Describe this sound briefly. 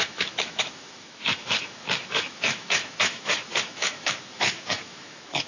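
A barbed felting needle stabs again and again through wool into a foam felting pad.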